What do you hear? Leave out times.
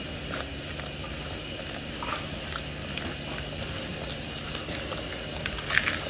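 Newborn puppies suckling at the mother dog's teats: soft, wet smacking and clicking.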